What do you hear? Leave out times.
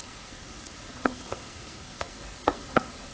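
Wire whisk folding meringue into egg-yolk batter in a glass mixing bowl: irregular light clicks of the wires against the glass.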